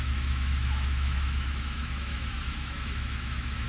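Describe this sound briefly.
A car engine idling: a steady, unchanging low hum.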